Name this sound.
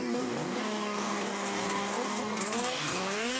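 race car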